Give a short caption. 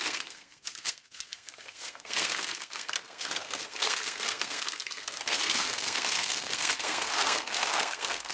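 Sheets of newspaper coupon inserts crumpled into balls by hand and stuffed into a plastic basket: dense paper crackling.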